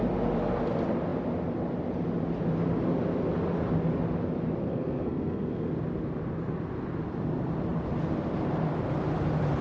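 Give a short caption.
Steady, loud drone of vehicle traffic with a constant low hum running through it.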